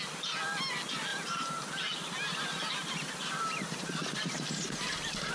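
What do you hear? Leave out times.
A large flock of wild geese honking in flight, many overlapping calls at once.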